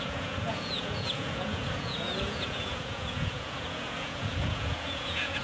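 Steady buzzing of a colony of Asian honey bees (Apis cerana) swarming over a comb frame lifted out of the hive box.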